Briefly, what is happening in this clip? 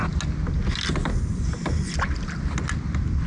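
Kayak under way through shallow water.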